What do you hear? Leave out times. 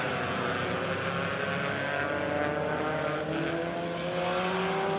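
Several dirt-track race car engines running together around the oval, their pitches rising and falling through the turns.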